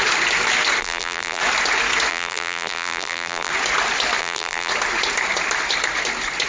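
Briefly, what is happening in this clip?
Audience applauding, many hands clapping together.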